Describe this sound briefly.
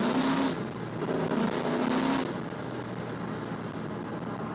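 Pontiac Trans Am's V8 running at cruising speed, a steady engine drone with road and wind noise heard from inside the car.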